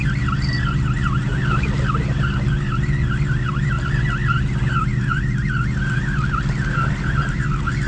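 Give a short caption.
A steady low hum, with a busy twittering of quick high chirps over it.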